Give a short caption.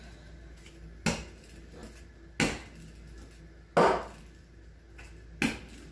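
Wooden rolling pin rolling out butter-laminated Danish dough on a wooden butcher-block counter.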